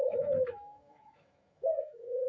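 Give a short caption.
Albino doves giving their breeding coo.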